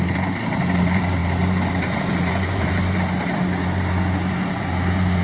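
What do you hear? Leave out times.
Kubota rice combine harvester's diesel engine running steadily under load while the machine cuts and threshes rice, a constant low hum with the whir and rattle of the threshing machinery over it.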